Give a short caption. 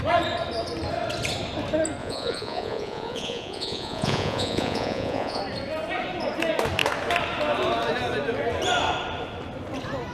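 Basketball being dribbled and bouncing on a hardwood gym floor during play, with players' voices calling out and echoing in the large hall.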